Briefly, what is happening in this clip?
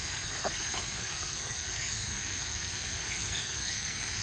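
A steady chorus of cicadas: a continuous high shrill that does not let up. Footsteps crunch on a gravel path now and then underneath it.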